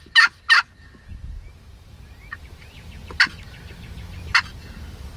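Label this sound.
turkey call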